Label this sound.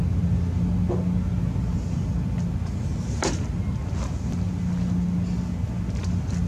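catcher's mitt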